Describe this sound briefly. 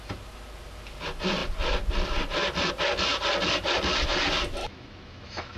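Japanese hand saw crosscutting a pine board.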